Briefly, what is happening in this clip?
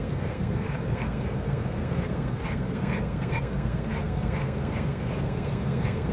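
Soft graphite pencil scratching on paper in many short, quick strokes, faint, over a low steady hum.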